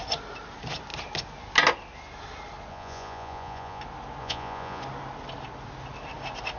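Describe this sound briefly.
Small hand file rasping a 3 mm keyway into the bore of a metal gear, in repeated strokes.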